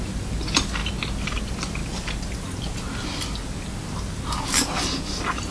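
Close mouth sounds of a person biting and chewing rice cakes (tteokbokki) coated in a thick sauce: a run of short wet clicks and smacks, with a louder one about four and a half seconds in.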